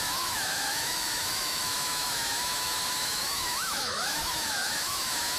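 FPV racing quadcopter's brushless motors and propellers whining at a high pitch, the pitch wavering up and down with the throttle, with a quick drop and rise about four seconds in.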